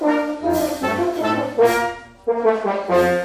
Isny im Allgäu, Schuhplattlerprobe - Schuhplattlerprobe